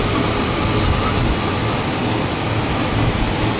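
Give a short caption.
Corn puff snack extruder and its production line running: a loud, steady machinery noise with a thin high whine over it.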